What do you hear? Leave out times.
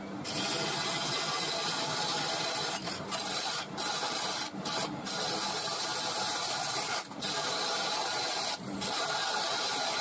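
Gouge cutting the outside of a spinning mulberry bowl blank on a wood lathe: a steady shearing hiss of wood being cut, broken many times by short gaps as the tool comes off the wood.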